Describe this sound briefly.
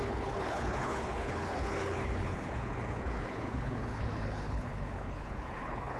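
Traffic on a busy multi-lane boulevard.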